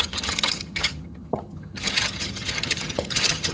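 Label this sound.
crinkling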